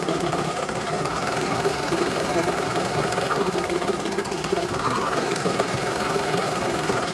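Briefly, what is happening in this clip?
CNY E900 computerised embroidery machine stitching out a design, a fast steady needle rattle.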